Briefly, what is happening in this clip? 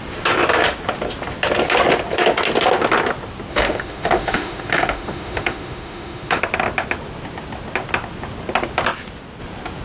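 Hard plastic toy tanks, a 1/18-scale M1A1 Abrams among them, being handled and set down on a cloth-covered floor: irregular clicks, knocks and rustling, with one sharp click late on.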